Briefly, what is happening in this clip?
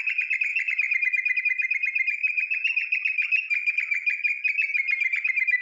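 White-rumped shama (murai batu) singing.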